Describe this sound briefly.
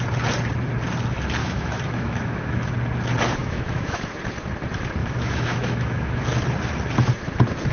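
Anti-static plastic bag crinkling and rustling as it is opened and pulled off a blade server, over a low hum and steady air noise.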